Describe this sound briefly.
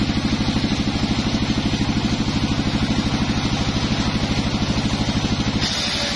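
Engine-driven bench circular saw ripping teak boards lengthwise.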